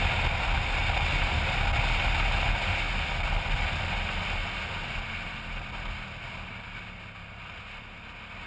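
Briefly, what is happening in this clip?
KTM 990 Adventure's V-twin engine running under way, heard through a helmet-mounted camera with heavy wind rushing over the microphone.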